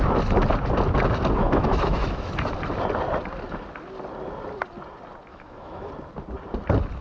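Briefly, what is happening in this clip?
Mountain bike riding fast down a wet, muddy forest trail: wind buffeting the microphone and tyres rumbling over the mud, with many small rattles and knocks from the bike over bumps.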